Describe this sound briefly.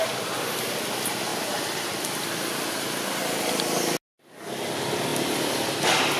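Steady outdoor background noise, an even hiss with no clear single source.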